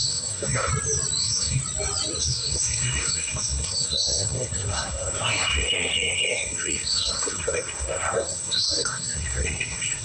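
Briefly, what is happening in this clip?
Birds calling.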